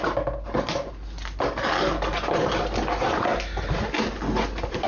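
A small cardboard box and its packaging being handled and opened by hand: irregular crinkling and rustling with scattered clicks and light knocks.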